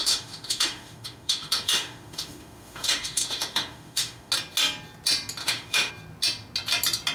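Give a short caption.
Metal clicks and clinks in short irregular runs from a wrench tightening the exhaust flange nuts onto the cylinder-head studs, drawing the exhaust down onto its crush gasket.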